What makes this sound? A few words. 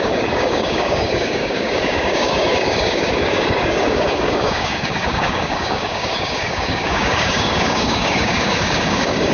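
freight train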